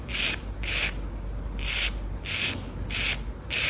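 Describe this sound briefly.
Nail file drawn across a fingernail in slow, even strokes.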